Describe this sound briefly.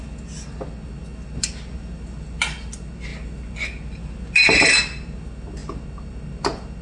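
Small clicks and taps as a spice jar is handled and opened and metal measuring spoons are picked up.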